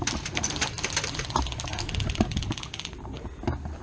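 Rapid airsoft gunfire: a fast, even clatter of clicks for about three seconds that stops sharply, with a few scattered clicks after.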